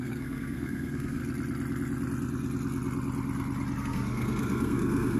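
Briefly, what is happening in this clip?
2000 Ford Mustang GT's 4.6-litre V8 idling just after a cold start.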